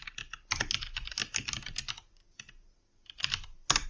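Typing on a computer keyboard: a quick run of keystrokes about a second in, then a few scattered keys and a sharper, louder keystroke near the end.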